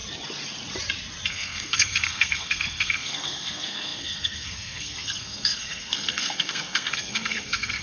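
Dogs chewing and tugging at a plastic bag of food scraps: irregular crinkling and crackling ticks, thickest about two to three seconds in and again near the end.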